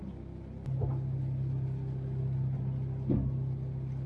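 Low rumble inside a small boat cabin. A steady low hum comes on about half a second in, and two dull knocks sound, one shortly after the hum starts and one past the middle.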